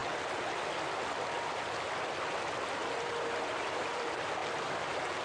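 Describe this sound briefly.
Steady rushing of a forest stream, with a few faint short tones heard over it now and then.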